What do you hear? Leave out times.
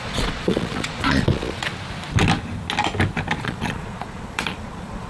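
Irregular light clicks and knocks, about ten of them, from small metal parts and tools being handled during a build.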